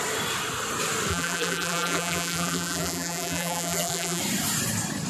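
Street traffic noise from motor scooters and motorcycles passing on a busy road, with a vehicle horn sounding briefly at the start.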